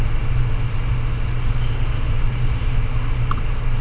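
Room tone: a steady low hum with a faint haze above it, and a faint short blip about three and a half seconds in.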